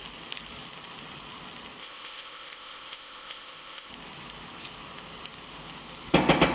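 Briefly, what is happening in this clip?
Sliced onions sizzling steadily in hot oil in a nonstick frying pan, with a wooden spoon stirring them and scattered small clicks.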